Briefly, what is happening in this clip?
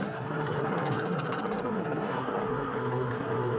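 Semi truck driving at highway speed, heard from inside the cab: steady engine and road noise with a steady whine running through it.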